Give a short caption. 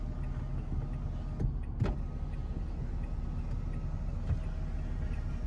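Power sunroof of a 2017 Toyota Camry sliding open.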